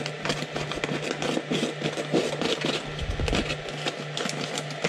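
Foil pouch crinkling and rustling as it is handled and cut open with scissors: irregular crackles with a few sharper clicks.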